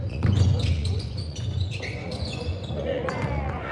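Live basketball game sound in a gym: a ball bouncing on the hardwood court, with short sneaker squeaks as players move.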